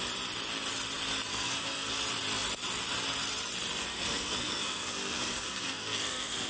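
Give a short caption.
Backpack brush cutter with a four-stroke engine running steadily at cutting speed, its nylon trimmer line whirring through grass.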